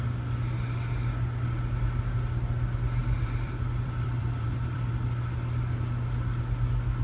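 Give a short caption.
Steady low mechanical hum with a faint steady whine above it, like a motor or engine idling.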